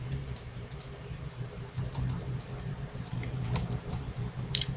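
Irregular clicks and taps of a computer keyboard and mouse during editing work on a computer, over a low steady hum.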